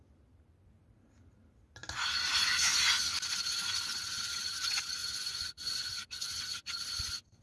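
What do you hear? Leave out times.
Fine-grit Apex-format sharpening stone being lapped flat on a granite plate in a slurry of 50-micron boron carbide powder: four stretches of gritty scraping.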